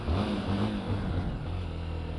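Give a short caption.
Honda XRE 300's single-cylinder engine accelerating hard.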